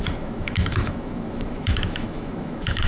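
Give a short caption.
Typing on a mechanical keyboard.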